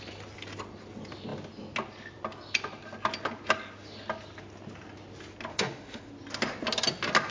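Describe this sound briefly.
Socket ratchet clicking in quick runs as bolts are turned out.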